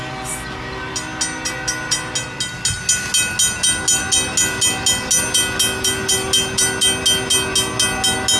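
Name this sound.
crossing bell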